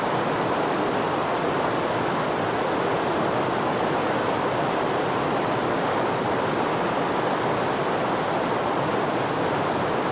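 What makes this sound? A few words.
rushing water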